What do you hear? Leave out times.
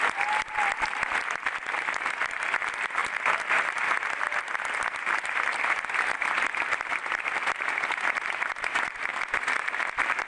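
A large theatre audience giving sustained, steady applause, a dense wash of many hands clapping.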